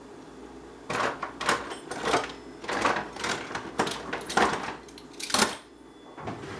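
Kitchen utensils clattering as a drawer is rummaged through for a wooden spoon: a string of irregular clinks and knocks starting about a second in, with two louder knocks near the end.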